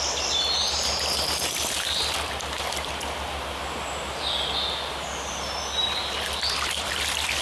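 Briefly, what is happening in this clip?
Shallow river flowing steadily.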